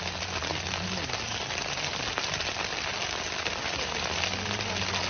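Steady rain falling, with a faint low hum underneath.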